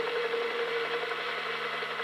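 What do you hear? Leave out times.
Bell 206 JetRanger helicopter flying low past.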